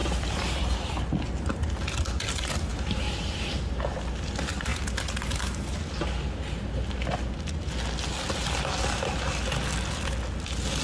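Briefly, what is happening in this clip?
A wet, soapy paste of baking soda and toilet-bowl cleaner being worked and squeezed, with soft, irregular crackling and squishing and scattered sharp clicks.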